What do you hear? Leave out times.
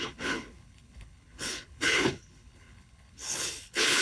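A dog sniffing hard at a person's face, nose pressed close: short breathy sniffs in three quick groups.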